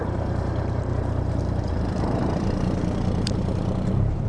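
Fishing boat's engine running steadily, a low even hum, with a single short click about three seconds in.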